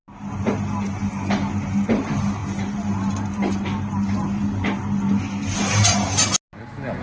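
Street ambience of city traffic with a steady low hum, scattered faint clicks and a brief louder rush about five and a half seconds in. Faint voices mix in, and the sound cuts off abruptly twice as clips change.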